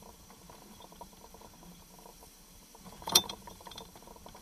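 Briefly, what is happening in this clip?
Underwater sound beside a boat's hull: a steady hiss with a faint steady hum, broken by scattered sharp clicks.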